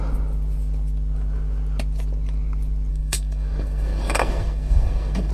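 Plastic parts clippers snipping a plastic model wheel off its sprue: several sharp clicks, the clearest about three seconds in and two close together near the end.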